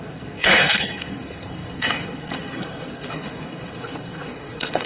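Sharp metallic clicks of a screwdriver prying at a C-clip on the splined output shaft of an automatic transmission: two close together about half a second in, one near two seconds, and two more near the end.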